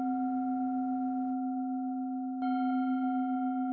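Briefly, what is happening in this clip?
A gong is struck and rings with a steady, slowly fading tone.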